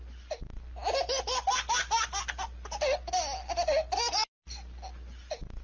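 A person laughing, a high-pitched rapid giggle in quick pulses. It breaks off briefly about two-thirds of the way in, then starts again. A steady low hum runs underneath.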